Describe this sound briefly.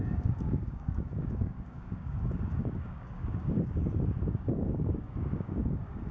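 Outdoor cricket-ground ambience.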